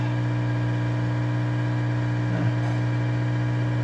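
Hot-air gun of a soldering rework station running, a steady hum from its blower as it heats a radiator-fan thermal switch.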